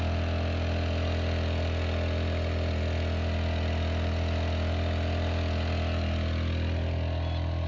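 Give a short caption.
Small Honda four-stroke outboard motor on an inflatable dinghy running steadily at a constant cruising speed, under load while towing a paddleboard.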